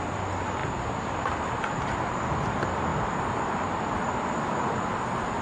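Steady outdoor background with insects, and a few faint clicks of serving utensils against a wooden bowl as a salad is tossed.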